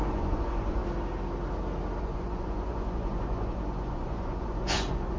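1995 Ford Escort wagon's 1.9-litre four-cylinder idling steadily through a newly fitted exhaust system. A brief burst of hiss comes near the end.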